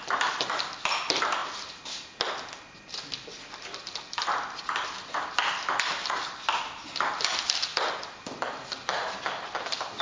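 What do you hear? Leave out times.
Table tennis ball clicking rapidly off rackets and the table during rallies.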